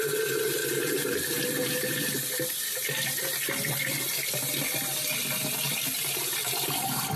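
Kitchen tap running, its stream pouring into a glass jar in a stainless-steel sink. It comes on suddenly and is shut off a little before the end.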